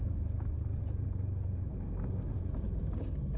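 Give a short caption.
Engine of an off-road vehicle running steadily while driving a rock-and-sand trail.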